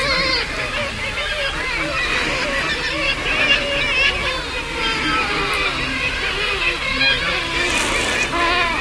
Pyramiden is a russian mining town which once had a population of over 1,000 inhabitants, [1] but was abandoned on 10 January 1998 by its owner, the state-owned Russian company Arktikugol Trust. It is now a ghost town. Within the buildings, things remain largely as they were when the settlement was abandoned in a hurry. The place is about to re-open as a turist attraction. I went on a boat trip to Pyramiden and because the danger of polar bears, I had to stick to the group and there were no time for recordings. These recordings are from outside the Wodka bar at the Hotel, where thousends of Kittiwakes had sqatted one of the abandonned buildings.